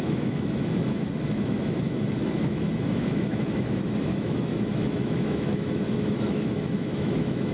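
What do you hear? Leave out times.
Steady cabin noise of a Boeing 737-800 in flight: the even rumble of its CFM56-7B jet engines and the airflow, with a steady humming tone over it.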